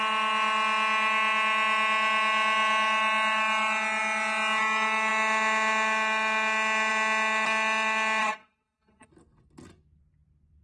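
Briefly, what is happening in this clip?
A Simplex pull station clicks as it is pulled, and the board's Simplex electromechanical fire alarm horns start at once, sounding together on continuous as one steady, loud buzzing drone.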